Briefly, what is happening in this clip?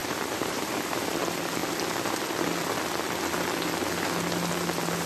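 Heavy rain falling steadily, splashing on a water-filled ditch, concrete paving and flooded rice paddies.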